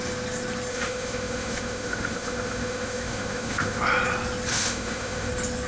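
A man quietly sipping and swallowing beer, with a faint wet mouth sound about four seconds in, over a steady hiss and a constant low hum from the microphone.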